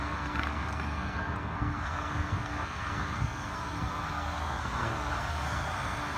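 Car wash vacuum running steadily: an even rush of air over a low motor hum.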